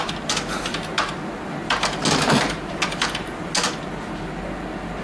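Typing on a computer keyboard: irregular keystroke clicks, about two a second, stopping about three and a half seconds in.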